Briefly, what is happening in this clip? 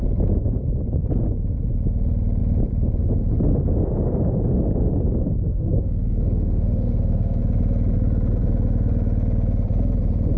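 BMW R 1250 GS Adventure's boxer-twin engine running steadily under way, heard from the bike itself.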